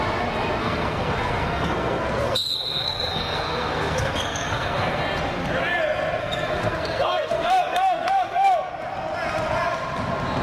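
Basketball game sounds in a gymnasium: a ball bouncing on the hardwood court amid players' and spectators' voices.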